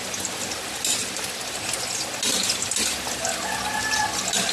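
Tofu frying in shallow coconut oil in a pan, with a steady sizzle and crackle. Metal tongs click sharply against the pan about four times as the pieces are turned.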